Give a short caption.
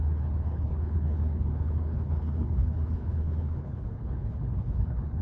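Steady low drone of engine and tyre noise heard inside the cabin of a moving road vehicle.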